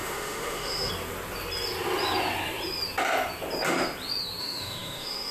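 Small birds chirping over and over in short high calls, with two brief kitchen clatters a little past the middle, the second a sharp knock of the kind a vessel makes when set down on the counter.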